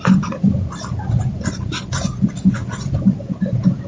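A pen writing on notebook paper: faint, quick scratching strokes as a word is written out by hand.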